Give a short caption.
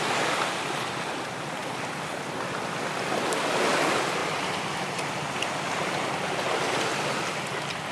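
Surf washing onto a sandy beach.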